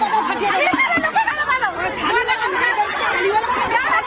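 Crowd chatter: many women's voices talking over one another, with no single voice clear.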